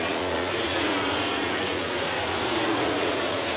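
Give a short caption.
MotoGP racing motorcycles' 1000 cc four-cylinder four-stroke engines at high revs, bike after bike passing close by, the pitch of each dropping as it goes past.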